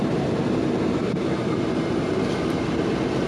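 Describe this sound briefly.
Steady rumble of cabin noise inside a British Airways Boeing 747-400 taxiing after landing.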